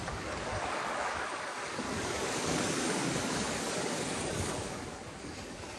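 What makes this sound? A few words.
waves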